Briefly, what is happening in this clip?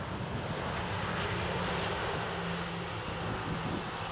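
Airbus A340-300's four CFM56 jet engines during the landing rollout, spoilers raised: a continuous jet roar over a steady low hum.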